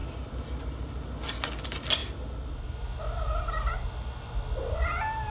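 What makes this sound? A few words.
cat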